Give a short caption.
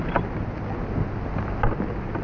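A few scattered sharp knocks and taps over a steady hiss on an old film soundtrack.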